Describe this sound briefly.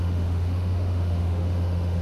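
Diesel engine of a heavy earthmoving machine running steadily under load.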